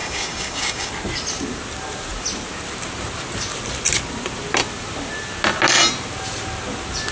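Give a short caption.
Knife cutting through crispy fried pork belly on a wooden chopping board: a few separate crunches of the crackling skin and knocks of the blade on the board.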